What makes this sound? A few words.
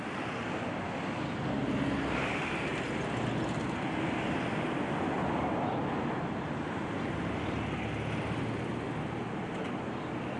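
ambient noise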